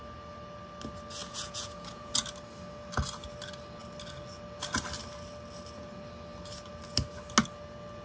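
Masking tape being handled on a cutting mat: scattered light clicks and rustles as tape is pulled from its dispenser, cut and pressed down, the sharpest clicks about three seconds in and twice close together near the end. A faint steady hum sits underneath.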